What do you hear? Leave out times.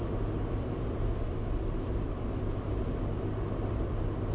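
A car driving on a motorway at steady speed: continuous road and tyre rumble with a steady low drone.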